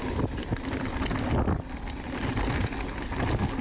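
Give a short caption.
Mountain bike riding fast down a dirt trail: tyre noise and wind on the microphone over a steady low hum, with frequent rattles and knocks from the bike hitting bumps.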